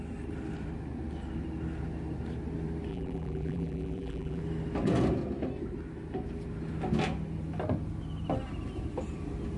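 Steady low hum from a standing passenger train at the platform, with knocks and thuds of someone boarding through the carriage doors: a loud knock about five seconds in, then a few lighter ones over the next three seconds.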